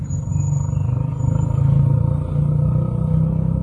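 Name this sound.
vehicle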